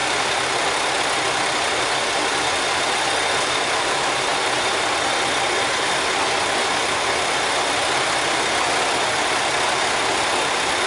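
Diesel railcar engine idling steadily at the platform, an even rumble with no rise or fall.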